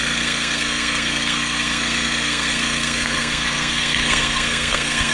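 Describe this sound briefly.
Norwood LumberMate portable bandsaw mill running steadily, its engine driving the band blade as it saws lengthwise through a log.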